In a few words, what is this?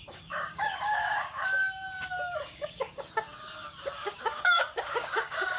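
chicken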